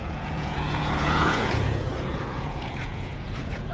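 A motor vehicle passing close by on the street, its engine and tyre noise swelling to a peak about one and a half seconds in and then fading away.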